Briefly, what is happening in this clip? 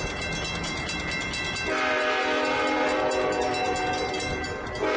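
Diesel locomotive air horn sounding the grade-crossing pattern: long, long, short, long.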